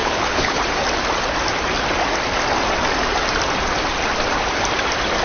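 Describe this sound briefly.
Aquarium water running and trickling steadily, an even rush with a few small splashes.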